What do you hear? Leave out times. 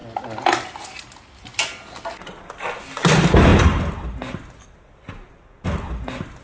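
A series of separate knocks and clunks.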